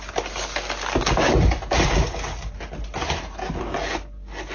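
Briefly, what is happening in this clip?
Cardboard food boxes handled and turned over on a countertop: irregular rustling and light clicks.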